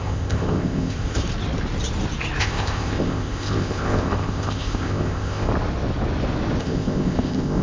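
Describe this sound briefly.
Wind buffeting the microphone over the steady drone of a fishing boat's engine and the wash of choppy water along the hull, with scattered short clicks and knocks.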